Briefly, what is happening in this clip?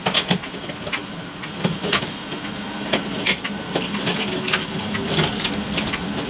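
Chicken wire being worked with pliers and gloved hands, sped up: a quick, irregular run of small metallic clicks and ticks as the wire ends are bent and tucked along the seam.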